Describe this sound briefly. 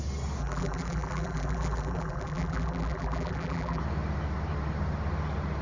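City bus running, heard from inside.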